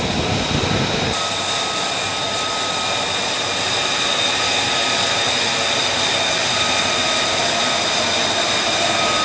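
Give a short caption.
F-35B's single jet engine running, a rushing noise with a steady high-pitched whine.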